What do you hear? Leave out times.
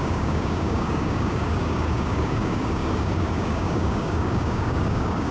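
Steady rush of a river running over rocks and a low weir.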